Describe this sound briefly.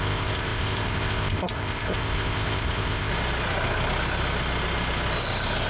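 TYM T654 compact tractor's diesel engine running steadily as its front loader works a grapple rake full of brush.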